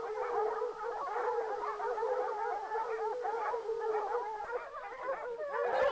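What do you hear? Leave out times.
A pack of bear hounds baying, many voices overlapping without a break, at a black bear brought to bay.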